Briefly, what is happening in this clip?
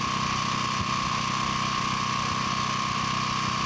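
7 kW portable generator's air-cooled engine running steadily at constant speed, with a steady high whine over the engine hum.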